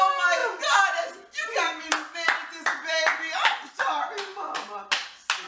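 Hand clapping in a quick run, about three claps a second, starting about one and a half seconds in, over raised voices.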